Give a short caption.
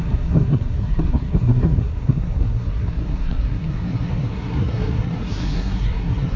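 Off-road vehicle driving over desert sand, heard from inside the cabin: a steady low rumble of engine and tyres.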